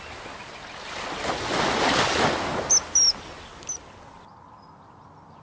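Water washing, a rushing sound that swells and fades over about three seconds, with three short, high bird chirps as it dies away.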